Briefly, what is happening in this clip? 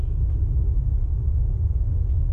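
Wind buffeting the microphone, a steady low rumble throughout.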